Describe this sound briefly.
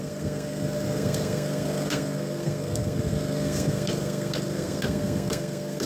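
A metal rod tapping a husked coconut's shell.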